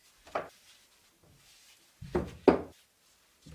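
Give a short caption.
Rusty cast-iron grape-crusher parts being handled and taken apart.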